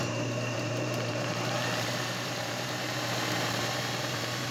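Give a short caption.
Singer 20U industrial zigzag sewing machine running steadily while stitching satin-stitch machine embroidery, its motor humming. It slows off briefly a few times as the hoop is repositioned.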